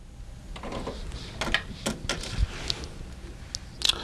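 Nakamichi ZX-9 cassette deck being stopped and the cassette ejected and lifted out: a series of sharp clicks and plastic clatter from the deck's buttons, cassette door and the tape shell being handled.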